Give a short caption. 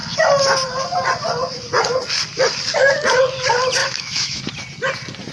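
Small long-haired puppy yapping.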